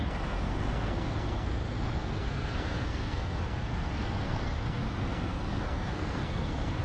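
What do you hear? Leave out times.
Steady rush of wind and road noise from riding along a busy road, heaviest in the low end, with the faint engines of other vehicles passing now and then.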